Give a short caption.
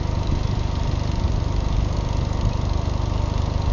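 Steady low mechanical rumble, like an engine running.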